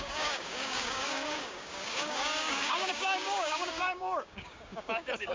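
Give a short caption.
Wind on the microphone and breaking ocean surf, with people's voices talking over it.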